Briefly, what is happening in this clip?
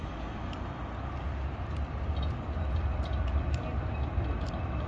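Double-deck Blackpool balloon tram running slowly along street track after turning on the points, with a low rumble, scattered clicks of the wheels on the rails and a faint steady whine. Wind buffets the microphone.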